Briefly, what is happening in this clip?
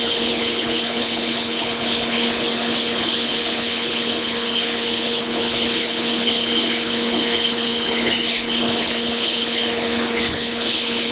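Grinding machine running steadily.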